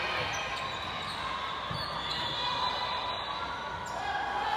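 Volleyball play on a gym court: sneakers squeaking on the floor in short pitched squeaks, a couple of dull thuds, over a steady murmur of crowd chatter in a large echoing hall.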